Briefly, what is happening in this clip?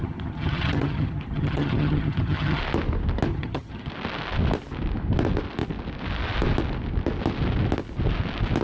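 Aerial fireworks display.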